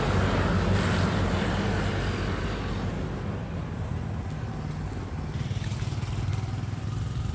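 A motor vehicle engine running with a steady low hum that slowly fades, a few low bumps near the end, then the sound drops away.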